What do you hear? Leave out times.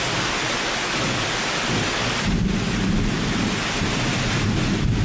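Long rolling thunder rumble over the steady hiss of rain.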